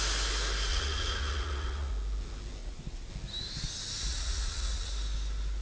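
Slow sleeping breaths: two long, breathy hisses. The first fades about one and a half seconds in, and the next starts about three seconds in and lasts about a second and a half. A faint, steady low hum runs underneath.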